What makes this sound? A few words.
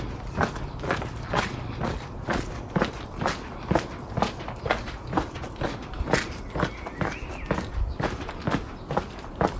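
footsteps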